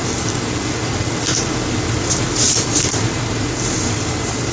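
Tabby cat biting and pawing at a string on carpet: a few faint, scattered clicks over a low steady hum.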